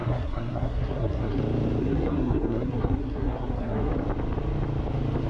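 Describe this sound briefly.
Motorcycle engine running at low road speed, heard close from the rider's seat, its pitch drifting gently up and down with the throttle as the bike rolls along.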